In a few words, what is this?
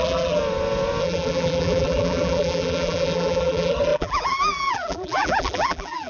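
drone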